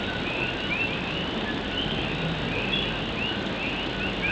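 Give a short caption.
A dense chorus of Puerto Rican coquí frogs, many short rising chirps overlapping without pause, over the steady patter of rain on a tin roof.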